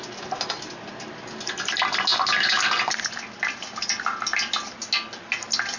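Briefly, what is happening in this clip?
Water splashing and dripping in a shallow metal baking tray as a budgerigar bathes in it, ruffling and shaking its wet feathers: an irregular patter of small splashes.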